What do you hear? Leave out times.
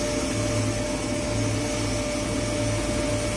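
CWF ultrafine powder grinder, an air-classifying mill with a suction conveying fan, running steadily under load while it grinds material to powder. It gives a loud, constant hum and rush of air with a steady tone that does not change.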